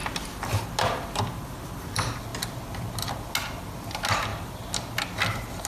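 A screwdriver clicking and scraping against the screws and hard plastic of a Buzz Lightyear action figure's jetpack: about a dozen faint, sharp clicks at irregular intervals.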